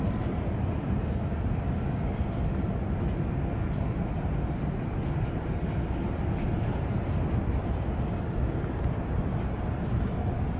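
Boeing 787-9 turbofan engines running at low thrust as the airliner taxis, heard from across the airfield as a steady, even rumble.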